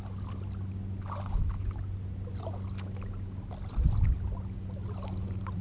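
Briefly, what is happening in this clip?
Kayak paddle strokes.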